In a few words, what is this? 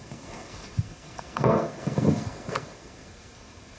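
wood creak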